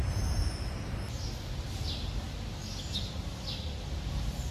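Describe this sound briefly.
Background ambience: a steady low rumble with small birds chirping now and then, high-pitched and brief.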